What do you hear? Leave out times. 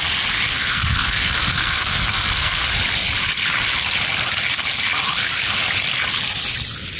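Running water from a steady stream splashing over a crystal held in the hand, a continuous trickling, splashing hiss as the rock is rinsed clean of soil.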